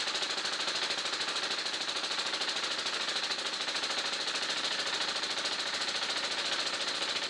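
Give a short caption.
Chaise Vega stationary engine running steadily, its firing a rapid, even train of sharp beats.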